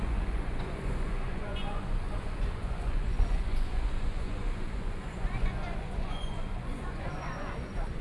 Traffic Sound, walking on the Road, Various shops sound, Tourist, The sound of a train traveling through the neighborhood
Sony PCM D50+ Soundman OKM II
Yilan County, Taiwan, 26 July, 18:56